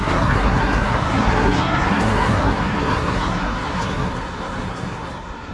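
Loud street traffic noise, a vehicle's rumble passing close by, that fades steadily away over the second half.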